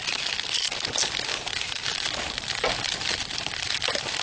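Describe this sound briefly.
A newly lit small campfire crackling as dry sticks are handled and fed into it.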